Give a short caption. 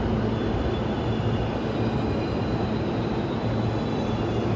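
E233-7000 series electric multiple unit on the move: a steady rumble of motors and wheels on the rails.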